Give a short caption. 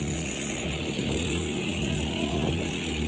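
Motorized outrigger fishing boat's engine running steadily under way, with a heavy rush of wind and water noise.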